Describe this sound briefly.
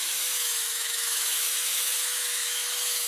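Electric drill spinning a sanding disc against a wooden guitar body: a steady motor whine over the hiss of the abrasive. The drill winds down and spins back up several times.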